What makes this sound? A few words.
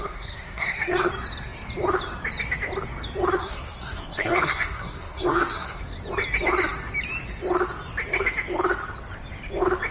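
frog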